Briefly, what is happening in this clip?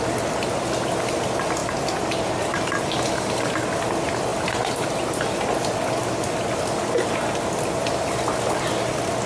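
Steady splashing of running or falling water, with scattered sharp drip-like ticks.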